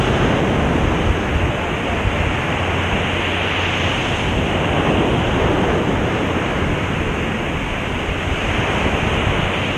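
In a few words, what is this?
ocean surf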